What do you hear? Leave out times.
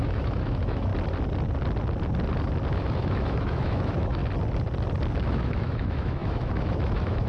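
Jet ski running at high speed, around 40 mph, its engine and hull noise on the water mixed with loud, steady wind buffeting on the microphone.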